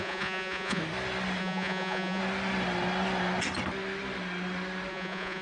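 Chainsaw engine running steadily, its pitch rising just at the start and then holding level. Two sharp metal clicks from pliers working the rusty steel trap's spring in the vise, one near the start and a louder one a little past the middle.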